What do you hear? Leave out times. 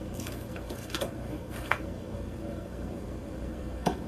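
Wooden chair legs and a black metal wire leg frame knocking and clacking as they are handled and fitted together, about seven sharp knocks at uneven intervals over a steady low hum.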